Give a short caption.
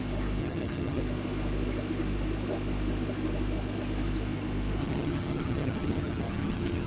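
Steady electrical machine hum made of several constant low tones over a faint hiss.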